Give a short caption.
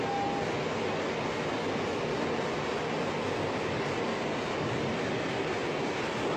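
Steady, loud running noise of a french fries production line's machinery, its stainless steel mesh-belt conveyors and processing equipment operating continuously without a break.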